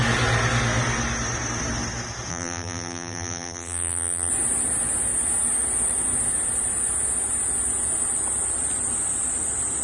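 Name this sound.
car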